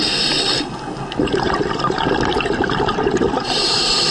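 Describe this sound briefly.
Scuba diver breathing through a regulator underwater.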